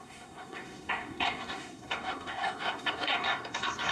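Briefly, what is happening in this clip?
Metal legs being worked into a cast iron griddle plate: bursts of ringing metallic clinks and rattles.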